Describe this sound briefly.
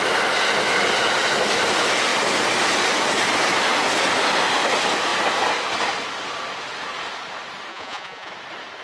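JR East E001 series Train Suite Shiki-shima cruise train passing through a station at speed without stopping.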